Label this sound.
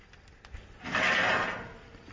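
rotary tiller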